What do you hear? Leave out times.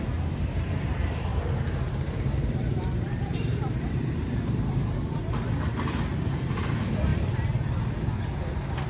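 Street ambience of motor scooters and motorbikes riding past, with indistinct voices of people around.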